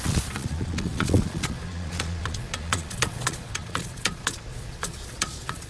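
Hand-operated grease gun being pumped into the grease fitting on an excavator's bucket linkage pin: a run of sharp, irregular clicks, about three a second.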